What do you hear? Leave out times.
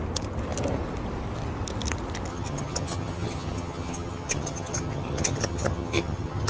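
Sulphur-crested cockatoos feeding on seed from plastic tubs: scattered small clicks and crackles of beaks cracking seed and tapping the plastic.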